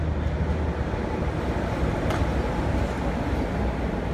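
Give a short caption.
Straddle-beam monorail train running along its elevated concrete guideway: a low rumble, with a motor whine that rises slowly in pitch as it gathers speed.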